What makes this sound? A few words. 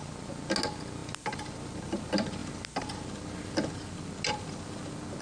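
clockwork mechanism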